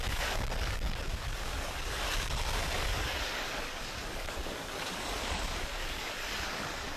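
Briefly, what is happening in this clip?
Wind buffeting the microphone over the wash of choppy sea waves.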